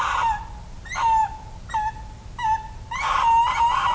Full moon rise on this quiet english town. Its midsummer and quite hot. You can here the owls echoing through the landscape.
10 August 2022, 23:50